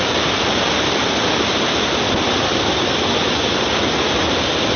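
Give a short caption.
Steady rushing of falling water from Shiraito Falls.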